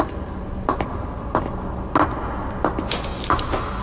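High-heeled footsteps clicking on a hard floor at a walking pace, about one step every two-thirds of a second, with a few extra steps close together near the end.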